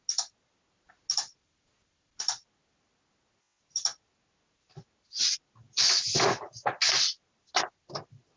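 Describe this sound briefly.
Clicks at a computer.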